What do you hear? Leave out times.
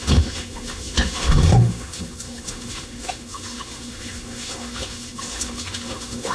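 Kitchen tap running into the sink while dishes are washed by hand.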